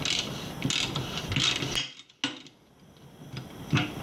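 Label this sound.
ratchet wrench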